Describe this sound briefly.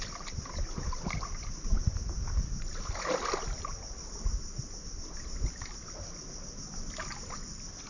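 Steady high-pitched chorus of insects, with small irregular water sounds and knocks of something moving in shallow water.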